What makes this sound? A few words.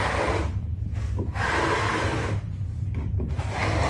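wood scraping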